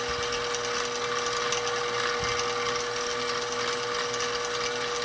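Benchtop milling machine running with its spindle turning a half-inch roughing end mill that is not yet cutting: a steady machine hum with one clear, unchanging tone.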